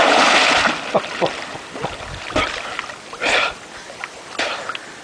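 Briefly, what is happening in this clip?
Water splashing and lapping around a swimmer in a lake.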